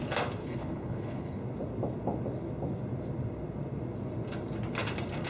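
Dry-erase marker strokes on a whiteboard: short scratchy squeaks, one sharp one just after the start and a quick run of several near the end, over a steady room hum.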